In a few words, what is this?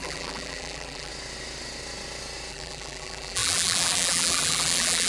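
hopper gun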